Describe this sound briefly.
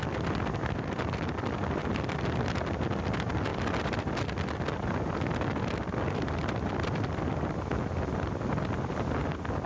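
Wind buffeting the microphone over the steady run of a Honda BF100 four-stroke outboard driving a boat at speed, with water rushing in the wake. The sound is a dense, even low rumble with no change in engine speed.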